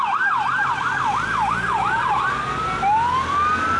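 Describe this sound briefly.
Steady road and traffic noise.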